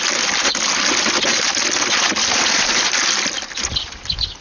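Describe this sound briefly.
Plastic sack of garden soil rustling and crinkling as it is cut open, tipped upside down and emptied into a planting hole, with the soil spilling out.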